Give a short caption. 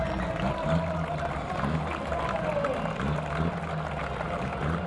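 Banger van engines running and revving at low speed.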